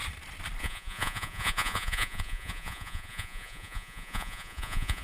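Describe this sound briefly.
Mountain bike riding down a rough dirt singletrack: a steady low rumble of wind on the microphone and tyres on the trail, with frequent knocks and rattles from the bike going over bumps.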